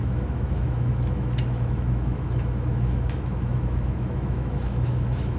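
Steady low mechanical hum and rumble, with a few faint light clicks, a small cluster of them in the second half.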